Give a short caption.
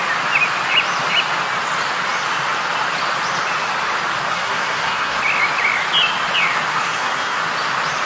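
Steady hissing noise with short bird chirps in three brief clusters.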